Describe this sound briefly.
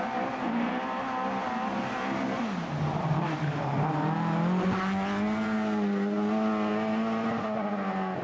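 Competition cars at full throttle on a tarmac hill climb, the engine note climbing with revs and dropping at each gear change.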